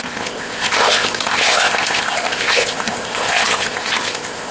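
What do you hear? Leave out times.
Shovel scooping wet mud in a shallow stream, with water sloshing and splashing in irregular bursts around the digging.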